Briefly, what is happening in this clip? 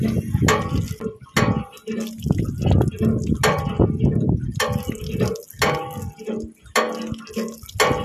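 Cold groundwater pouring from a large tubewell tap and splashing, with many irregular sharp splashes as hands scoop and drink it.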